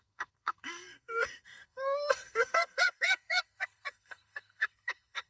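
A person laughing hard in a rapid run of high-pitched 'ha' pulses, about four a second, broken by a wheezing gasp for breath about half a second in.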